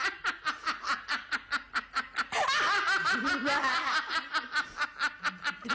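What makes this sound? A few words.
laughter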